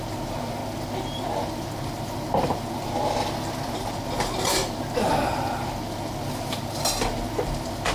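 A few sharp clinks and knocks of kitchenware and utensils being handled, the loudest about halfway through. Under them runs the steady sound of beef cooking in a steaming stockpot.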